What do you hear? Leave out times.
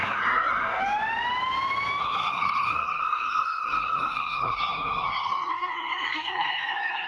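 Ambulance siren wailing in slow sweeps.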